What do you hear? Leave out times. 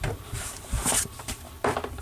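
Braided stainless steel faucet supply lines being worked through a hole in a cabinet wall: the metal fittings clink and rattle and the hoses scrape, with scattered sharp knocks.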